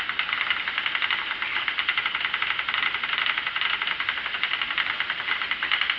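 Schacht Sidekick spinning wheel running while plying yarn, the flyer spinning with a fast, even mechanical ticking.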